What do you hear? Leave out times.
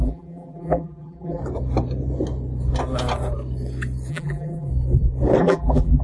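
Irregular scuffs and knocks of hands and rags working against the walls of a fiberglass tank sump, over a steady low hum.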